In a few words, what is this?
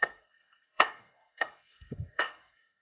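light switch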